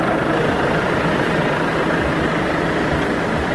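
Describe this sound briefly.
Steady road and engine noise of a vehicle driving along a street.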